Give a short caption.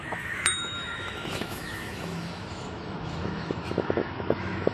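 Crows cawing repeatedly, with smaller birds chirping, over steady outdoor background noise.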